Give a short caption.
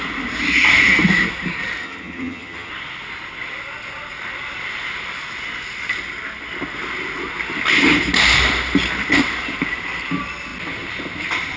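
Ice hockey play heard close to the goal: skate blades and goalie pads scraping and hissing on the ice, broken by several sharp clacks and knocks of sticks and puck.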